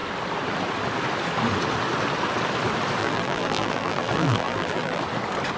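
Mountain stream rushing steadily over rocks and small cascades.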